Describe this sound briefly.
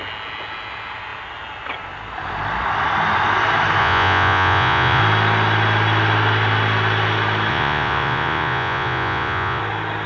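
HŽ series 7121 diesel multiple unit running.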